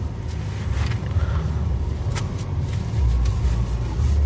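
Low, steady rumble of a car's engine and road noise heard from inside the cabin, with a few faint clicks.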